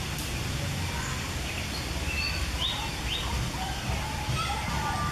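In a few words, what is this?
ambient noise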